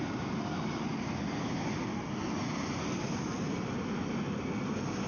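Steady rumbling noise of a pushed child's trike rolling on an asphalt path, with wind buffeting the microphone.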